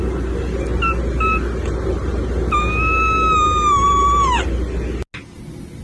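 Kitten meowing: two short faint mews, then one long high meow that drops in pitch at its end.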